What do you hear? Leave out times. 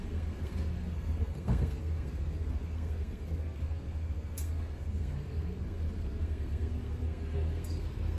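ADL Enviro200 MMC single-deck bus on the move, its engine giving a steady low drone with occasional short knocks and rattles.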